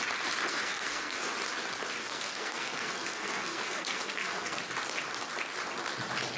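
Audience applauding, dense steady clapping that eases off slightly toward the end.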